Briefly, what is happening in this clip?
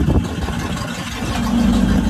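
Pontiac V8 in a 1950s GMC pickup running loudly at a steady idle through an open, loud exhaust.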